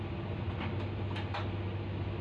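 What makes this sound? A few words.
locomotive horn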